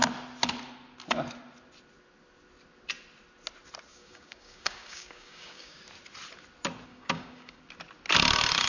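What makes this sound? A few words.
power tool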